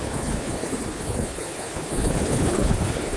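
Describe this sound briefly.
Sea waves washing in over rocks.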